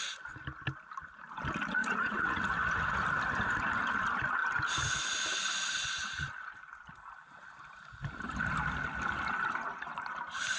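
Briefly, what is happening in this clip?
Scuba diver breathing through a regulator underwater.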